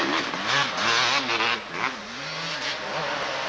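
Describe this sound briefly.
Motocross bikes racing down the track, their engines revving up and falling back again and again as the riders work the throttle and shift gears.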